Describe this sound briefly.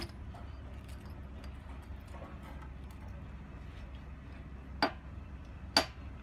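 A hand-held club hammer striking steel, giving eight sharp metallic blows at uneven intervals.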